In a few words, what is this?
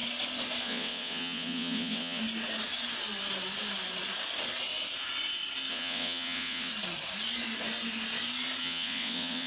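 concrete vibrator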